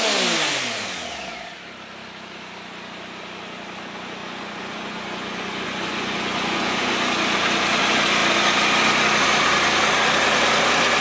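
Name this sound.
motorcycle engine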